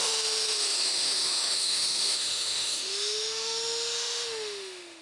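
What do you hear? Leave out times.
Cheap Harbor Freight corded angle grinder with an 80-grit flap disc grinding the rough cooking surface of a Lodge cast iron griddle: it starts suddenly with a motor whine and a loud grinding hiss, and the whine sags as the disc is pressed into the iron.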